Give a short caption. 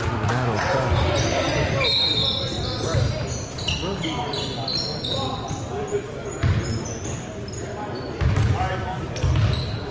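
Basketball game in a large gym: a basketball bouncing on the hardwood court amid the voices of players and spectators.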